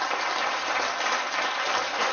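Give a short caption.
Audience clapping and laughing, a steady dense patter of many hands.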